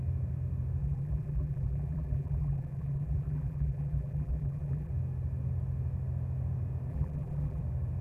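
A steady low rumble, even throughout, with no bells sounding.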